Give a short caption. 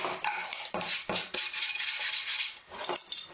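Dishes and cutlery being handled in a kitchen: irregular clattering, scraping and rubbing.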